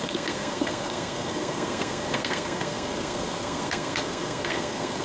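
A few faint, irregular light clicks and taps from thin wooden angel cut-outs being shifted and held in place on a paper-covered board, two a little louder about four seconds in.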